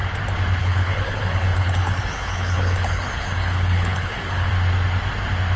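Steady low hum and hiss of the recording's room tone, with a few faint computer mouse clicks, some in quick pairs.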